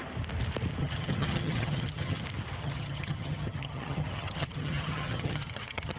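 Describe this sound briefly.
Heavy typhoon rain falling on a wet street, with strong gusting wind buffeting the microphone in uneven surges.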